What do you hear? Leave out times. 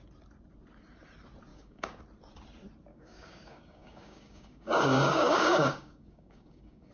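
A person blowing her nose into a tissue.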